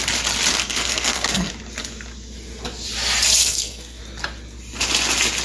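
Water running from a kitchen tap while carrots are rinsed under it. It runs steadily at first, then stops and starts again in two short spells.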